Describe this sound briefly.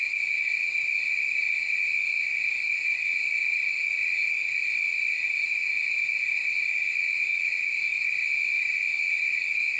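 A chorus of crickets chirping steadily at one high pitch, without a break.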